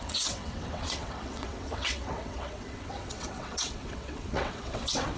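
Close-up mouth sounds of eating fried chicken and rice by hand: about five sharp, wet lip smacks and chewing clicks at irregular intervals over a low steady hum.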